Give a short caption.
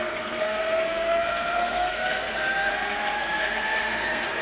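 Toyota Prius Gen 3 hybrid transaxle spinning up under electric drive from its MG2 motor, its whine rising steadily in pitch as the speed is increased.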